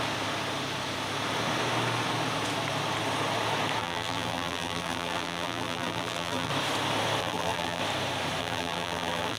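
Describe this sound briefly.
Toyota Innova MPV driving slowly along a dirt track: a steady low engine hum, joined by broader tyre noise over the dirt.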